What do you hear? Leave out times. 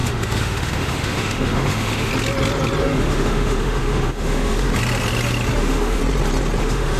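Massey Ferguson 241 tractor's three-cylinder diesel engine running steadily while driving, heard close up from the driver's seat.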